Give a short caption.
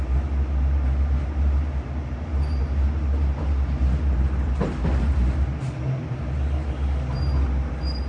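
Sheffield Supertram running between stops, heard from on board: a loud, low rumble of the tram's running gear on the rails that swells and eases.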